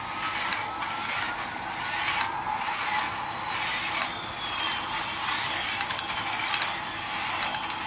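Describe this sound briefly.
Toy Airbus A380 airliner driving itself across a tiled floor: its small motor and gears make a steady, rapid clicking rattle.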